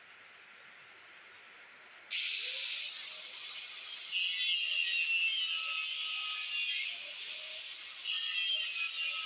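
Angle grinder cutting through the steel shell of a refrigerator compressor: a loud, harsh hiss of the disc biting the metal starts abruptly about two seconds in, with a thin whine running through it.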